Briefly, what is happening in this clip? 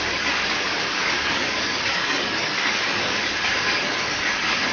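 Double-twist hexagonal wire netting machine running.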